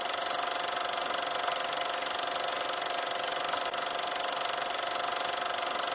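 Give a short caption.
Steady mechanical whirring and clatter of a running film projector, with faint ticks now and then.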